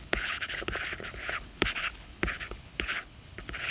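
A stylus writing on a tablet screen: a run of short scratchy strokes with light taps as the words are written out.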